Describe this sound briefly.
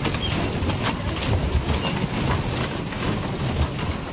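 A building shaking in a strong earthquake: a continuous low rumble with dense clattering and rattling of the room's fittings and furniture.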